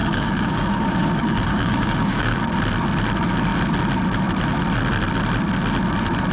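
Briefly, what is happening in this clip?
Steady wind rush over the bike-mounted camera's microphone, mixed with tyre noise from a road bike coasting downhill at speed. A faint steady hum runs through the rushing.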